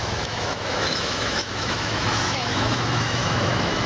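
Motorcycle engine running as it passes along the street, a steady low drone that grows a little louder in the second half.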